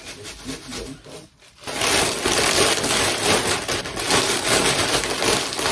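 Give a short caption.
Plastic vacuum storage bag crinkling and bedding rustling as linens are handled and stuffed into it.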